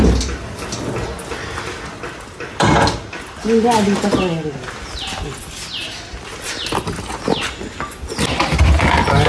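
Potted plants being handled and set down on a vehicle's bed: two heavy thumps about three seconds apart, the first just after the start. A bird chirps repeatedly with short falling calls through the second half, with brief voices alongside.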